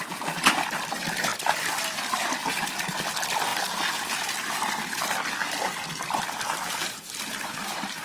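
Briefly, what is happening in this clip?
Garden hose spray splashing steadily into a galvanized washtub of water and onto the grass.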